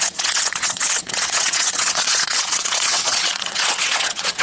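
Foil wrapper of a 2003 Fleer Genuine Insider trading card pack being torn open and peeled back by hand: a dense run of crinkling and crackling that stops as the pack comes open.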